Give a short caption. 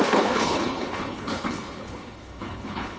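Tennis ball being struck by rackets and bouncing on an indoor court, a series of knocks that echo in the hall.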